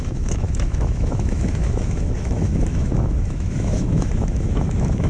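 Wind buffeting an action camera's microphone, a loud steady low-pitched noise.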